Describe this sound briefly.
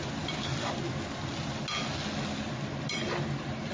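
Fried rice sizzling steadily in a nonstick pan while a steel spoon stirs and tosses it, with a few sharp clinks of the spoon against the pan, the two loudest late on.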